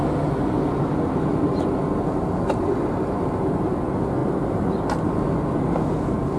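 Steady low mechanical hum of idling engines or machinery, with a few faint clicks about two and a half and four and a half seconds in.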